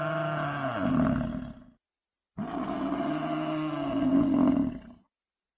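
A large bovine bellowing twice: two long, low calls that rise and fall in pitch. The first ends about two seconds in, and the second follows after a half-second gap.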